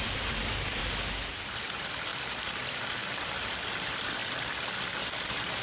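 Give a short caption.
Steady rushing of a shallow stream and of water spilling over a low weir.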